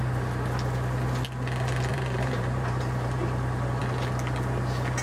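Steady low engine hum of a vehicle idling, with scattered small clicks and knocks over it.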